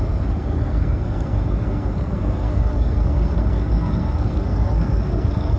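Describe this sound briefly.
Outdoor ambience: a steady low rumble with a faint, steady high-pitched insect drone over it.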